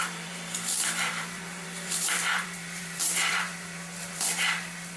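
Kitchen knife slicing through green onion bulbs onto a wooden board: short cuts about a second apart, some in quick pairs, over a steady low hum.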